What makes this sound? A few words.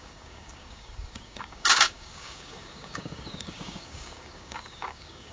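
camera shutter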